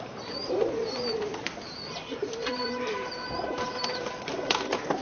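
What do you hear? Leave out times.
A flock of domestic pigeons cooing over one another throughout.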